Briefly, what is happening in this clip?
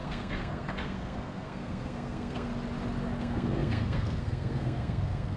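Street traffic, with a motor vehicle's engine running close by over a steady low rumble.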